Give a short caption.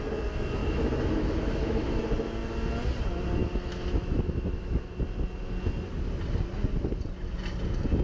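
Onboard sound of a Mazda MX-5 race car's four-cylinder engine at racing speed, its pitch climbing through the revs and dropping again several times, over steady road and wind noise.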